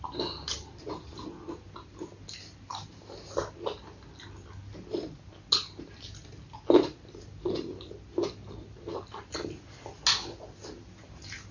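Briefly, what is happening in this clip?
Close-miked mouth sounds of a person biting and chewing black grapes: quiet, irregular clicks all through.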